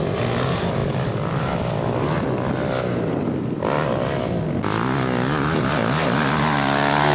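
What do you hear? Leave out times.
Motocross dirt bike engine running hard on a dirt track, its pitch climbing and falling as the rider accelerates, shifts and backs off.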